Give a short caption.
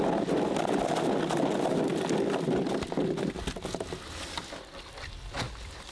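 Rustling of plum-tree leaves and branches as plums are picked by hand.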